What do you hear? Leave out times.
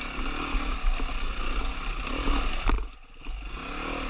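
Dirt bike engine being ridden on an enduro trail, revving up and down with the throttle, with several sharp clattering knocks.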